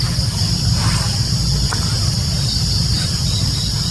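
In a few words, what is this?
insects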